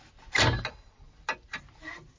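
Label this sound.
panel latch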